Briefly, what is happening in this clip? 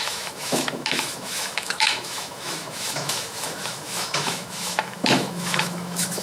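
Foam sponge paint roller loaded with encaustic wax being rolled back and forth over painting cardboard: a soft, repeated rubbing, with a few sharper clicks among the strokes.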